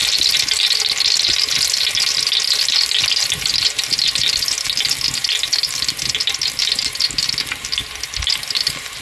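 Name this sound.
frying onion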